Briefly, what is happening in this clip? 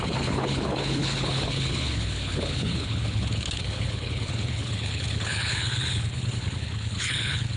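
Polaris Sportsman 570 ATV's single-cylinder four-stroke engine revving up and down as it drives around.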